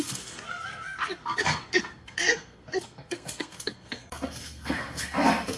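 Dog and cat at a shared food bowl: short animal sounds and clicks of eating, mixed with a person's laughter.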